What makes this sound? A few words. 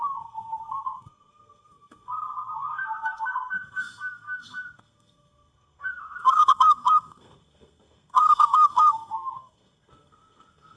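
zebra dove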